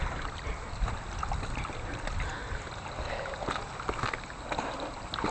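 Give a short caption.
Wind noise on the camera's microphone, with scattered scuffs and clicks of footsteps on rocky ground.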